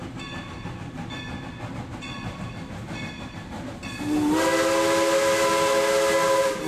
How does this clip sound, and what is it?
Steam Train at Crossing
New Hope & Ivyland Railroad 40 approaches a crossing blowing its whistle and ringing its bell.
steam-locomotive, trains, steam-train